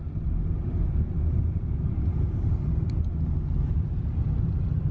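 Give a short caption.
A car driving: a steady, low rumble of engine and road noise.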